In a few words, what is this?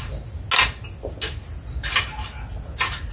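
clicks and birds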